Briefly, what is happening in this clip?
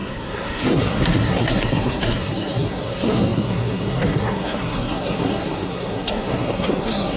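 Wheelchair wheels rolling over pavement, with irregular clicks and rattles over a steady hiss.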